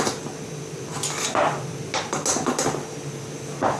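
Metal spoon stirring cake batter in a glass bowl, with a scatter of light clinks and taps as the spoon hits the side of the bowl while the food colouring is mixed in.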